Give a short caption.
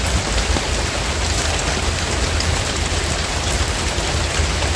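Steady rain falling on palm fronds and broad garden leaves, with many small drop ticks and a low rumble underneath.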